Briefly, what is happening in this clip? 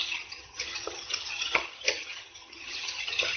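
Wooden spatula scraping and knocking irregularly against a nonstick frying pan as scrambled eggs are broken up and stirred, with a light sizzle of the eggs frying in hot oil underneath.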